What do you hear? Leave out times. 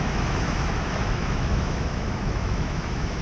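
Ocean surf breaking and washing up a pebble beach, with wind buffeting the microphone.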